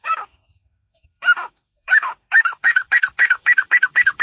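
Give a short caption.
Grey francolin calling.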